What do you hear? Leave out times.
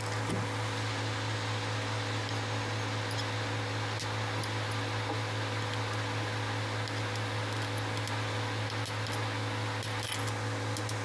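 Scattered light clicks and scrapes of a snap-off cutter knife blade trimming the excess off a homemade XT connector and of the small connector being handled, over a steady low hum.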